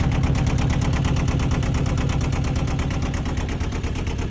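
Small inboard sailboat diesel engine running steadily at idle with a rapid, even clatter, heard close up over its open engine compartment. It is running again after its fuel filter, suspected of clogging, was replaced.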